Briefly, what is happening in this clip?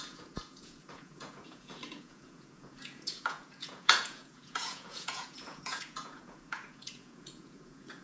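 Metal spoons clinking and scraping against ceramic bowls and plates during a meal: irregular light clinks, a few of them louder.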